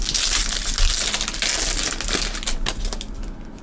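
Foil trading-card pack crinkling as it is torn open by hand, with the sharpest crackle about a second in, then fading after about three seconds.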